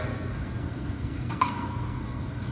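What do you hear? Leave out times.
Three light metal knocks as the stainless steel cover of a Watts 957 reduced-pressure backflow preventer is handled and slid along the valve body; the first rings briefly. A steady low hum underneath.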